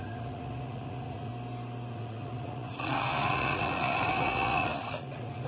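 A steady electric hum, then about three seconds in a Siruba industrial overlock machine starts running at speed, stitching and trimming a knit seam. It stops briefly near the end and starts again.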